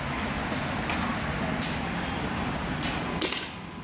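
Inline skate wheels rolling over a concrete path: a steady gritty rumble, with a few sharp scrapes from skating strides.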